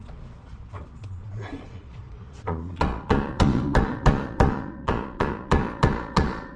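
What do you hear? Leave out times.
Hammer blows driving a tight-fitting 2-degree caster bushing into the front axle of a Ford Super Duty.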